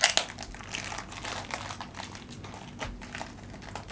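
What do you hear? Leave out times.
Plastic toy packaging crinkling and rustling in irregular crackles as it is handled and opened.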